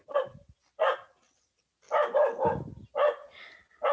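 A dog barking in a series of short barks with pauses between them.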